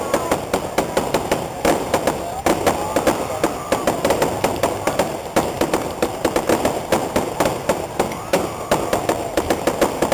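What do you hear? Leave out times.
Fireworks grand finale.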